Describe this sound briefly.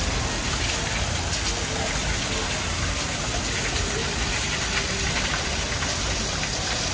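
Steady rush of water falling and splashing in a garden grotto's waterfall and pool.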